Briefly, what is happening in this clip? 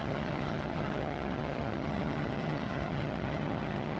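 Freight train of autorack cars rolling past: a steady, loud noise of steel wheels running on the rails.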